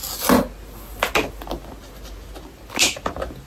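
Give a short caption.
Plastic shrink-wrap film being peeled and torn off a smartphone box.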